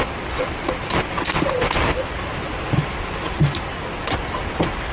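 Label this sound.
puzzle pieces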